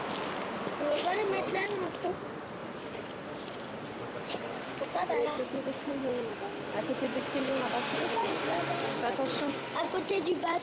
Je suis Charlie, Paris, France - Charlie Hebdo
Des enfants déposent des fleurs sur le mémorial improvisé de l'attentat islamiste contre le journal satirique Charlie Hebdo où 12 personnes furent assassinées le 7 janvier 2015.
March 2015